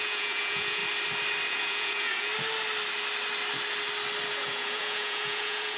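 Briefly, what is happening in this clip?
Stand-mounted electric diamond core drill running steadily under load as it bores a core out of a concrete specimen, a continuous high whine.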